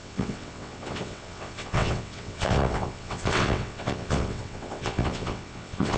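Footsteps going down a short staircase and onto a hard floor, a step about every half second to a second, with two louder thumps about two and a half and three and a half seconds in.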